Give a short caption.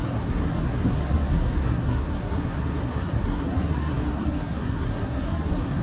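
A steady low background rumble.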